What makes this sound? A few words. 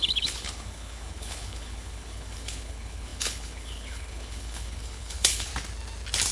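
bird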